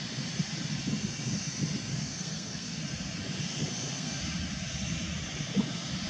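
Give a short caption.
Airbus A320-family airliner's twin jet engines running as it taxis along the runway.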